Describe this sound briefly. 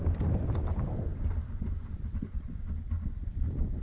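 Wind buffeting the microphone of a handlebar-mounted camera as a mountain bike descends a rough dirt track, with a deep continuous rumble and the bike rattling over the bumps. Irregular small knocks come from the bumpy ground.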